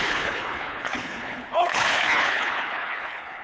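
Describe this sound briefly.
Ice hockey shots in an empty indoor arena.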